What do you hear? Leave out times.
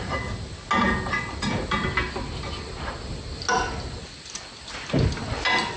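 Irregular clicks, taps and light metal clatter of hand tools and small steel parts being handled during reassembly work on a tractor engine.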